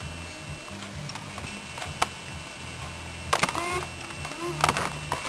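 A few sharp clicks of buttons being pressed and the body being handled on a JVC mini DV camcorder, over a low, uneven hum. The clicks come about two seconds in and again between about three and a half and five seconds.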